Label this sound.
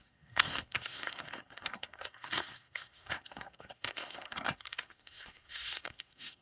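paper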